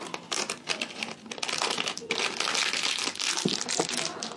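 Crinkly rustling and crackling as small items are handled and gathered up by hand, busiest through the middle and latter part.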